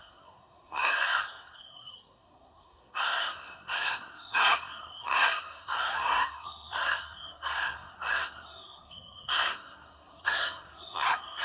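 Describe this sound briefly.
A raven calling over and over.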